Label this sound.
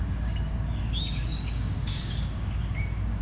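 bird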